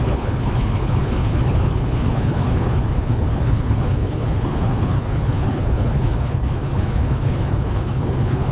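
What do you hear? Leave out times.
Cabin noise of the G-Power BMW M5 Hurricane, with its supercharged V10, slowing from about 296 to 200 km/h: a steady rush of wind and road noise over a low engine drone.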